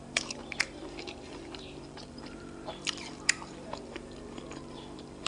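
Close-miked chewing of akara bean fritters soaked in custard, with several sharp wet mouth clicks and smacks over a faint steady hum.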